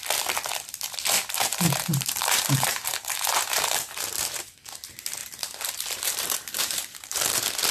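Plastic packaging crinkling and crackling irregularly as a diamond painting kit's bag is handled and opened, busiest near the end.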